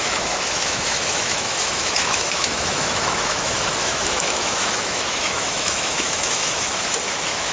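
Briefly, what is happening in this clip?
A herd of horses galloping through tall grass.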